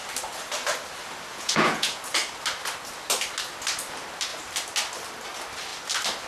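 Footsteps crunching over debris on a wooden floor: irregular sharp cracks and knocks, the loudest about one and a half seconds in and again near the end.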